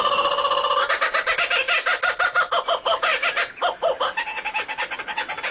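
Fowl calling: a rapid, even run of clucking pulses, several a second, with a longer held call in the first second, easing off in the second half.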